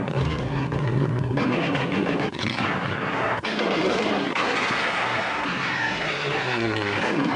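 Tank guns firing and shells exploding: repeated sharp bangs through the first half over a continuous rumble of engines and blasts, with a falling whine passing about two-thirds of the way through.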